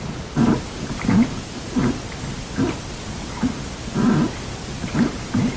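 Kayak paddle strokes in calm water, soft and regular, about one stroke every three-quarters of a second.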